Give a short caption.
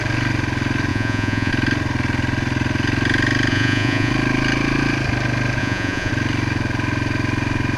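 1993 Yamaha XT350's single-cylinder four-stroke engine running steadily as the dirt bike is ridden.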